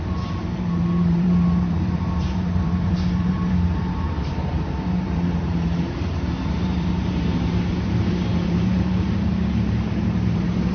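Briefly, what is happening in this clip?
Tymco regenerative-air street sweeper running while it sweeps: a steady low drone from its engine and blower over a rumble, swelling and easing as it moves.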